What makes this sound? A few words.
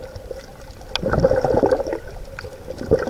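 water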